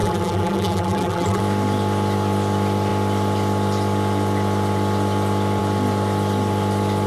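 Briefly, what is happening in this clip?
Aquarium pump humming steadily, with faint water bubbling over it.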